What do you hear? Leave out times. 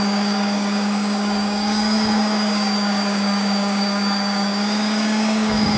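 Palm random orbital sander running steadily against the workpiece, with a constant hum and a high whine.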